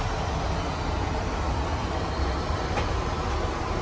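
Steady in-flight cabin noise of a Boeing 787-9 airliner: an even deep rumble with a hiss over it. A faint click comes about three seconds in.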